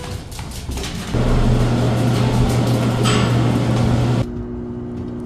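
Steady mechanical hum with a strong low drone, which gives way about four seconds in to a quieter, higher-pitched steady hum.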